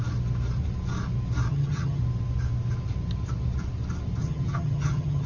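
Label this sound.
cotton swab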